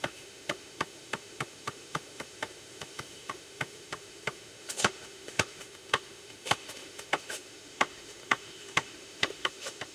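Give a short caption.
Basketball dribbled on an asphalt driveway.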